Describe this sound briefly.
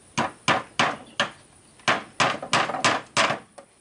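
Hammer striking wooden boards: a few light taps.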